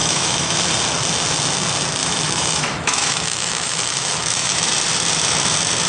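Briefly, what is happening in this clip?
Wire-feed welding arc crackling steadily as square steel tubing is welded at a corner joint.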